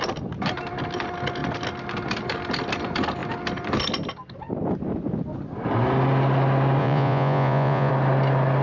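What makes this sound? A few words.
anchor windlass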